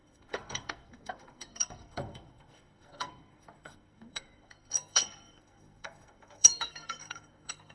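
Hand ratchet clicking in short, irregular runs and steel parts clinking as bolts and caster correction plates are worked into a Land Cruiser's front radius arm mount, with a quick run of clicks about six seconds in.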